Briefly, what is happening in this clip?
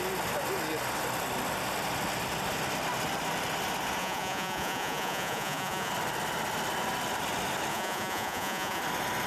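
Car engine and road noise heard from inside a moving car: a steady low drone under an even rushing noise.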